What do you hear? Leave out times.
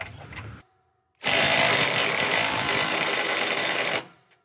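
Electric drill boring upward into aluminum pontoon framing. There are three runs with sudden starts and stops.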